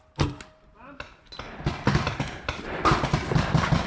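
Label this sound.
paintball marker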